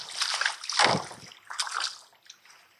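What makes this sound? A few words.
water splashing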